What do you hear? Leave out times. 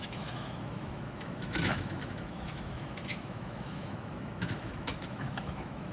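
Plastic model-kit sprues and their clear plastic bags being handled: scattered light clicks of plastic parts knocking together and brief crinkles of the bags.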